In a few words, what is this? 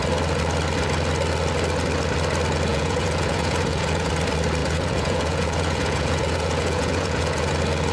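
engine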